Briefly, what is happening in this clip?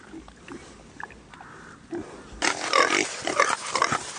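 Pigs grunting softly and irregularly.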